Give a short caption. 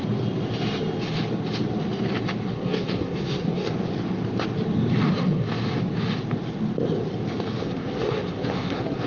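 Clumps of baking soda being crushed and crumbled between fingers.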